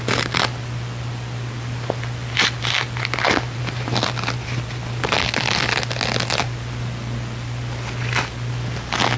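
Thin white paper crinkled and rustled close to the microphone in four short bursts of crackling.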